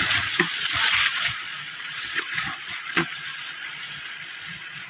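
Metal digging bar jabbing and scraping into dry soil and roots, with earth crumbling and crackling, busiest in the first two seconds. A single sharp knock comes about three seconds in.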